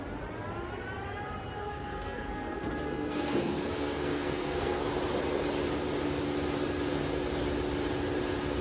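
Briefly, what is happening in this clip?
Christ Genius Vitesse rollover car wash running its high-pressure stage. A pump motor's whine rises in pitch.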